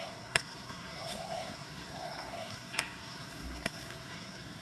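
Amaranth (chaulai) stems snapping as leafy tops are plucked by hand: a few sharp snaps, the loudest about half a second in. Behind it a bird calls three times in short falling notes over a faint steady high drone.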